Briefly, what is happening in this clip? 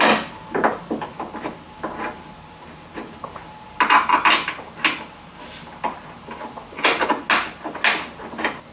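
Hand tools and metal parts clinking and scraping in irregular bursts of short clicks, as bolts are worked at the hood hinge and a steel ditch-light bracket is fitted.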